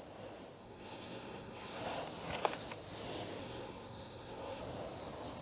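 A steady high-pitched hiss in the background, with a few faint soft clicks about two and a half seconds in.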